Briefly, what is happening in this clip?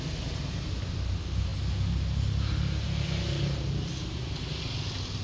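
Street traffic: queued cars running with a steady low rumble, and motorcycles passing.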